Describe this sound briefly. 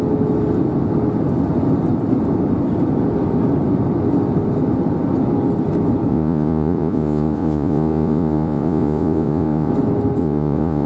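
Steady in-flight cabin noise of an Airbus A320neo heard from a seat over the wing: a dense, even rush of airflow and engine noise from its Pratt & Whitney PW1127G geared turbofans, with a faint steady hum running through it.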